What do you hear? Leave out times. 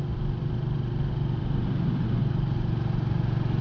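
Royal Enfield 350 motorcycle's single-cylinder engine running on the road, with the steady rush of riding noise.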